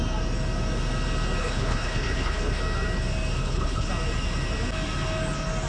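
Airliner jet engines running: a loud, steady rush with several high, steady whining tones over it, and faint voices underneath.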